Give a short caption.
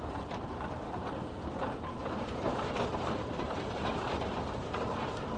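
Large Case steam traction engine moving slowly past.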